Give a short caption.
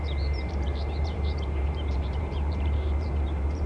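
Airbus A320-family airliner's jet engines at taxi idle: a steady thin whine over a low rumble.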